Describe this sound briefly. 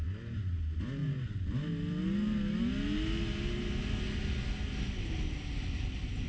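Snowmobile engine revving.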